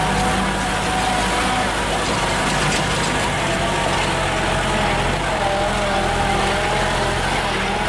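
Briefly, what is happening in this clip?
Vehicle engine running steadily under load on a rough dirt hill road, with a continuous whine that wavers slightly in pitch, heard at the open side window.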